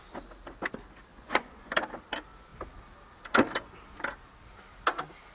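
A dozen or so irregular, sharp clicks and knocks of hand tools and parts being handled, the loudest a little past halfway.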